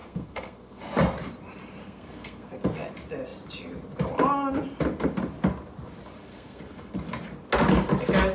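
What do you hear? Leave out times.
Plastic parts of an electric grain mill being handled and fitted together: scattered clicks and knocks of the flour canister and lid.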